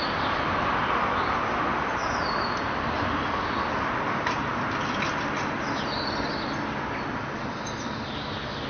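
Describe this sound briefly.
Small songbirds chirping in short, scattered calls over a steady hum of distant city noise.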